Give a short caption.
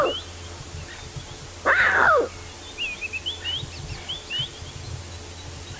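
Newborn lion cub calling for its mother, a contact call.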